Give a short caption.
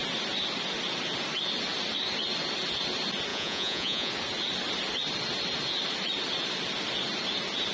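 Night forest ambience.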